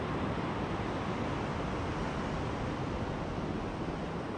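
Steady rush of ocean surf breaking along a sandy beach, with wind noise on the microphone.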